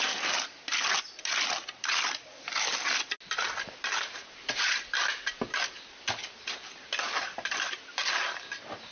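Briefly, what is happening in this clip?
Metal hand trowel scraping through wet concrete in quick, irregular strokes, with light metallic clinks.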